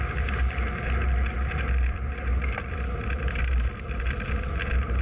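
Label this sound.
wind noise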